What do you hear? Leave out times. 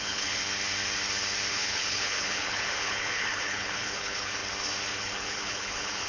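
Heavy rain pouring down in a steady, dense hiss, with a low steady hum underneath.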